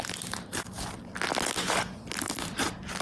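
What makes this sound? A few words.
slime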